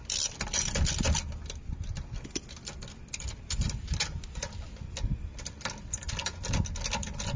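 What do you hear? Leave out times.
Ratchet wrench clicking as lug nuts are run down onto a car's wheel studs: bursts of rapid clicks.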